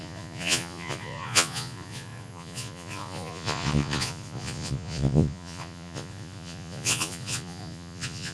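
Plastic toy pieces clicking and knocking as they are handled: scattered sharp clicks, with two heavier knocks about three and a half and five seconds in, over a steady low hum.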